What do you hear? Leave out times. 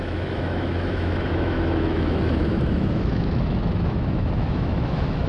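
Paramotor in flight.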